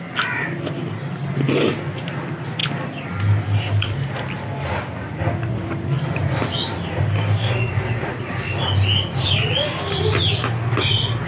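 Close-miked eating by hand: wet mouth smacks, chewing, and fingers squelching rice and curry, heard as sharp clicks and smacks. From about halfway, small birds chirp faintly in the background, over a low hum that starts about a third of the way in.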